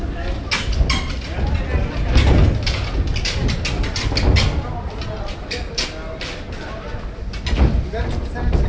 Fatih/Istanbul, Turkey - Wood Carrier
Man transporting wood on cart.Voices. Binaural recording, DPA mics.